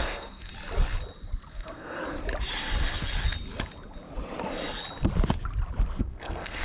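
Spinning reel being cranked to bring in a hooked fish, its gears whirring unevenly, with handling clicks and one sharp knock about five seconds in.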